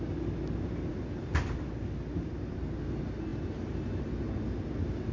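Steady low rumble of a moving vehicle heard from inside, with one sharp knock a little under one and a half seconds in.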